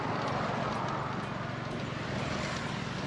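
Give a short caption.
Tuk-tuk's engine running steadily as it drives along a road, with road and wind noise.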